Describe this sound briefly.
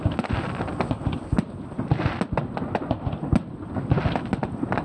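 Aerial fireworks bursting one after another: a near-continuous string of bangs and pops.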